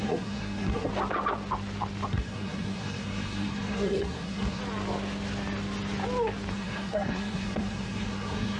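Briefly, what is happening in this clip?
A chicken clucking in short, scattered calls over the steady hum of an old film soundtrack, with a few sharp knocks.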